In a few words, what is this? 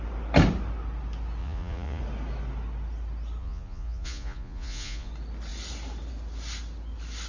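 broom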